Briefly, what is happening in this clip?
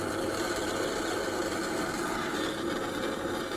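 Handheld gas torch burning on a gentle flame, a steady hiss, warming a motorcycle rear wheel hub around its bearing to free it.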